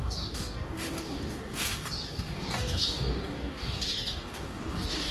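Birds chirping over and over in short high calls, with a few sharp plastic clicks, near the start and about two and three seconds in, as a hose is fitted to a portable pressure washer.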